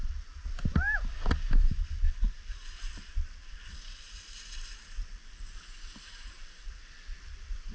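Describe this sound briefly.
Wind buffeting the microphone over the scrape of edges sliding across snow.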